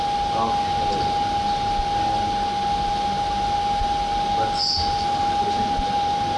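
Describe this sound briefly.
Audio feedback: a steady whistling tone held on one pitch, from the room's sound system picking up a Teams call left with its speakers on, the echo loop the presenter warns about. Faint voices murmur underneath.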